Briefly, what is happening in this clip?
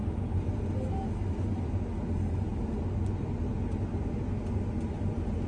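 John Deere combine running while cutting wheat, heard from inside the cab.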